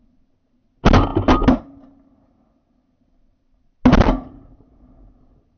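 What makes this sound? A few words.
shotgun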